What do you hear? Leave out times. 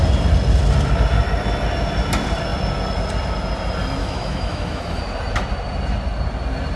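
Heavy freight train rolling past.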